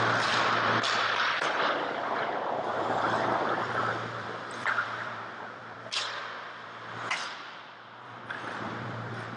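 Ice hockey play: skate blades scraping and hissing on the ice, with about half a dozen sharp clacks of sticks and puck spread through. A steady low hum runs underneath.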